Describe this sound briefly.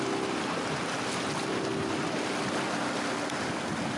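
Water washing against shoreline rocks with wind on the microphone, under a steady low engine hum.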